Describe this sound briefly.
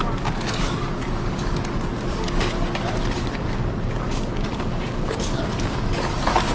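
City street noise: a steady traffic rumble with a constant hum, scattered small clicks, and faint voices in the background.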